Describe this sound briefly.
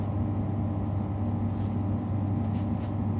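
Class 345 electric train running at speed, heard from inside the carriage.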